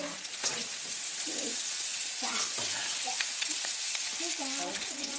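Flour-dredged snowshoe hare pieces frying in a cast iron skillet: a steady sizzle, with a few light clicks of a fork against the pan.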